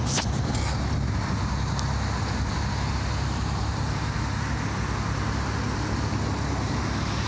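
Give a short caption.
Żuk van's swapped-in ZMZ-405 fuel-injected four-cylinder engine running steadily as the van drives over a rough dirt track, a constant low engine drone.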